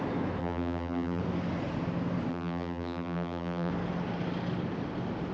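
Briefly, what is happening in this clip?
Street traffic: a steady wash of passing cars and motorbikes.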